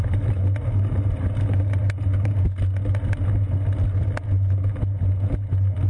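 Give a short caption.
Ride noise from a bicycle's seat-post-mounted camera: a loud, steady low rumble of wind and frame vibration as the bike rolls over concrete, with scattered faint light knocks.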